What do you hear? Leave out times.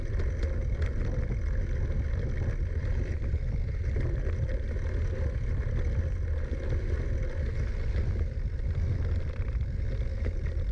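Steady rumble of wind buffeting the camera microphone and tyres running over ground on a mountain bike ride, with a few light rattles now and then.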